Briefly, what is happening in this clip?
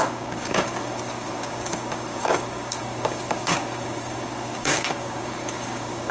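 Sharp clicks and knocks from a blue binder and its parts being handled and snapped into place at a table, about half a dozen.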